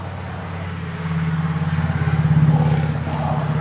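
Low droning motor hum that swells from about a second in and eases off near the end.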